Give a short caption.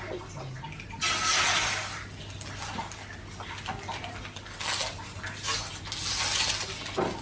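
Food frying in hot oil in a pan.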